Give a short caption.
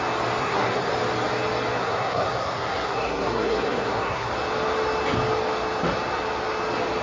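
Backpack vacuum cleaner running steadily on carpet, a constant motor whine over its airflow. A few light knocks are heard here and there.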